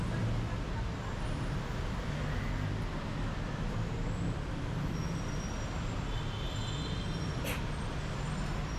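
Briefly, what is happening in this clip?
Steady road traffic noise from a busy city street: a continuous low rumble of cars, buses and motorbikes, heard from an elevated walkway above the road.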